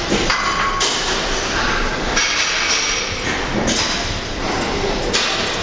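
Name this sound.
gym weights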